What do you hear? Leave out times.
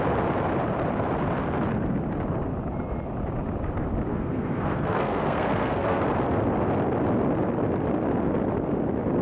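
Loud, continuous rush of wind buffeting a mobile phone's microphone in the airflow of a paraglider in flight.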